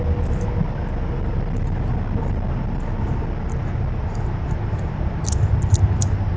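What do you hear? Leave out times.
Steady low outdoor rumble with scattered faint high ticks.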